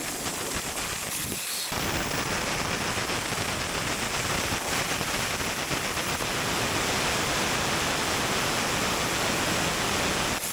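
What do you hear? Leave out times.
CNC plasma table's torch cutting steel diamond plate: a steady loud hiss of the plasma arc.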